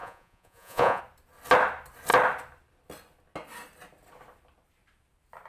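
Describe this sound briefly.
Kitchen knife chopping carrots on a wooden cutting board in runs of sharp, even knocks.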